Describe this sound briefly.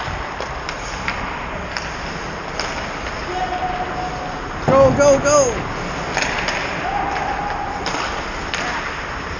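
Ice hockey game in an indoor rink: scattered clacks and knocks of sticks, puck and skates on the ice and boards, with players' short shouts now and then.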